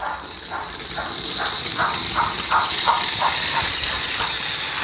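Märklin S 3/6 H0 model steam locomotive, fitted with an ESU sound decoder, playing steam chuffing through its small speaker as it runs. There are about two to three chuffs a second, quickening slightly and growing louder, over a steady high whine.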